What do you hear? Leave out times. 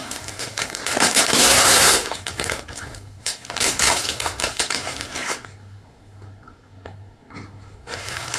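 Biscuit packaging being handled: cardboard boxes and plastic and foil wrappers rustling, crinkling and tearing as they are opened, with light clicks of biscuits and packs set down on a cake stand and table.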